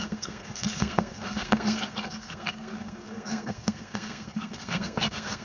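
Irregular rustling and crackling of footsteps and brushing through dry scrub and undergrowth.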